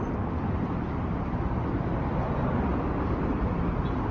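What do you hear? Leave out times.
Jet engines of a Boeing 787 Dreamliner rolling out on the runway after touchdown.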